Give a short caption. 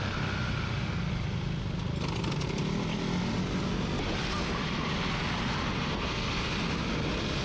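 Wind buffeting the microphone while riding a Yamaha Sniper 150, with its single-cylinder four-stroke engine running underneath. The engine's pitch rises and falls as the speed changes.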